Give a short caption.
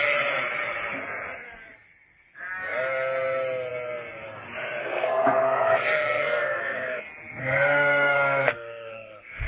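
Lamb bleating repeatedly.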